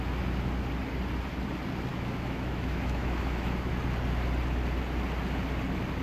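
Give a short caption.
Boat engine running steadily under way, heard from on board, with water and wind noise; a low rumble swells and fades a few times.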